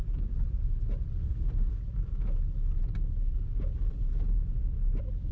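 Low, steady road rumble heard inside a car driving on a wet road in the rain, with the windshield wipers running and faint ticks coming at a regular pace.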